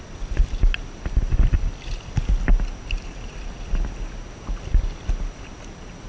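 Kayak paddle strokes in lake water: rhythmic dips and splashes with a sharp knock about every two seconds, four in all, over low rumbling surges.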